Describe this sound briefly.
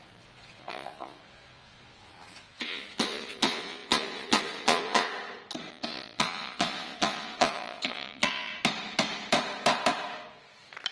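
Hammer blows on the sewing table's mounting studs.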